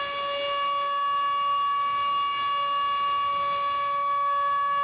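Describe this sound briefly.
A siren sounding one long, steady tone at a single unchanging pitch. It is the one-minute commemorative siren sounded in memory of the victims of the 30 September 2009 earthquake.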